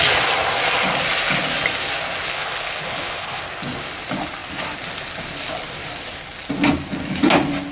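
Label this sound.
frying egg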